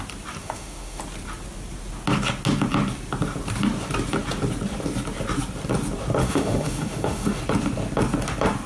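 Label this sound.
screwdriver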